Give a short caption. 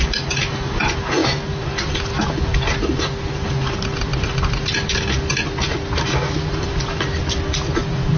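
Chopsticks clicking and scraping against a ceramic bowl and a dish of braised fish, with chewing and eating sounds, many small irregular clicks over a steady low hum.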